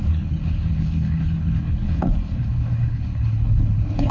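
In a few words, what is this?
knock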